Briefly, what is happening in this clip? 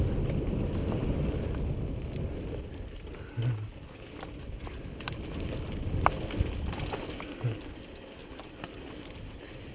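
Mountain bike rolling fast down a dirt trail, heard from a bike-mounted action camera: low rushing wind buffeting and tyre rumble that surges and eases with speed, with scattered sharp clicks and rattles as the bike hits bumps.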